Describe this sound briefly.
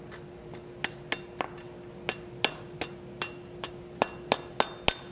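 Wooden mallet striking a red-hot steel leaf stem on the anvil horn, bending it round into a curve. A few light blows come first.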